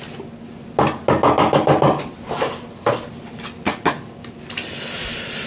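Fingernail scratching and handling of a paper scratch-off card: a quick run of about eight sharp strokes a little over half a second in, a few scattered taps, then a soft rustle near the end.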